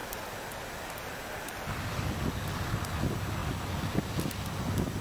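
Tracked armoured vehicles driving: a low rumble of engines and tracks, mixed with wind noise on the microphone. The rumble comes in louder about one and a half seconds in.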